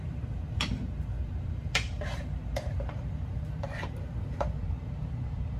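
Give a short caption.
Metal ladle and tongs clinking against a skillet as sauce is spooned out: a scattered handful of short, sharp clinks over a steady low hum.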